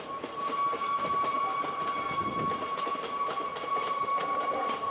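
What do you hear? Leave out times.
Small steam train with a passenger coach running past: clicking wheels and a working steam locomotive, with a steady high-pitched tone throughout.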